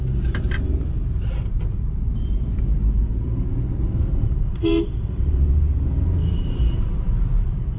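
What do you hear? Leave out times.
Ford EcoSport heard from inside the cabin while driving in traffic, a steady low engine and road rumble. Other vehicles' horns give several short honks, with a few sharp knocks from the car over the road.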